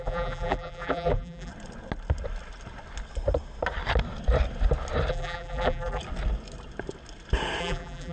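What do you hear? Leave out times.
Underwater sound of a diver breathing on an ISC Megalodon closed-circuit rebreather while swimming through a wreck: low gurgling water noise throughout.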